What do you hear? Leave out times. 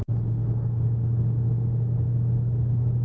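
A car moving at highway speed, heard from inside: steady, loud road and engine drone.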